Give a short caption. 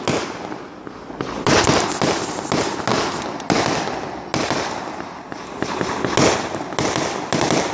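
Aerial firework shells bursting in a rapid, continuous string.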